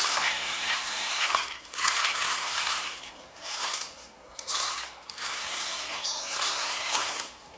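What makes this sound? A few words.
RC toy motor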